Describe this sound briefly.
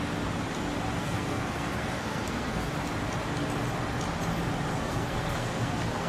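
Ise Railway diesel railcar's engine running steadily: a low hum made of several steady tones over an even rumble.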